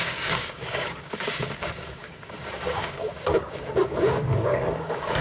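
Swishing and rustling of a waterproof foul-weather jacket being pulled on and adjusted, with a sharp click about three and a half seconds in.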